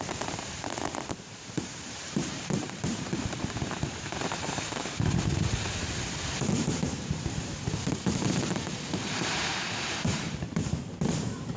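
Fireworks display: aerial shells bursting in a rapid run of sharp bangs and crackling, with heavier booms about five and a half and six and a half seconds in and a spell of dense crackling near the end.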